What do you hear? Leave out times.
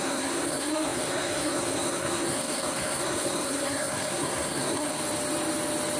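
Steady hiss of a TIG welding arc running an automatic weld on 6 mm steel, fed by a MultiPro TIG 220AD G-JBT inverter welder, with a steady hum tone underneath.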